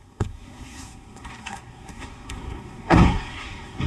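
A pickup truck's rear door: a sharp click about half a second in, then the door shut with a loud thump about three seconds in.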